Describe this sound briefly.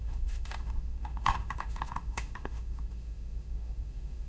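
Plastic battery-compartment cover of an Aiwa RS-44 pocket radio being pressed and slid open by hand: a scattering of small plastic clicks.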